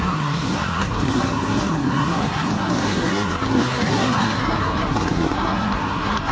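Yamaha YZ125X's 125 cc two-stroke single-cylinder engine revving, its pitch climbing and dropping again and again, with a quick run of sharp rises and falls about three to four seconds in.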